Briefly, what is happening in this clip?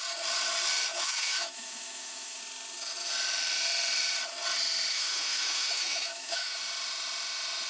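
A Dremel rotary tool's cutoff wheel cutting through a W2 steel bar, its high whine wavering up and down as it loads.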